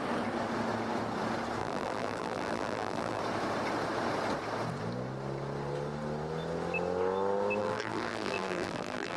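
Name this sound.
car engine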